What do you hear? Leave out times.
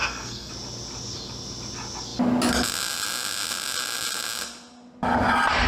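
Metal fabrication with a MIG welder: several short bursts of welding crackle, each starting and stopping sharply.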